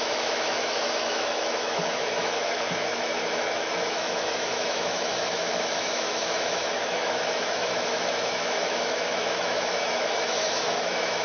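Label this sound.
shop vacuum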